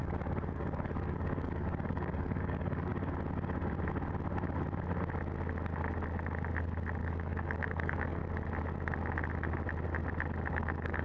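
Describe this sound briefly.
Gyroplane's piston engine idling with the throttle closed during a gliding descent to land, heard inside the enclosed cockpit over steady airflow noise.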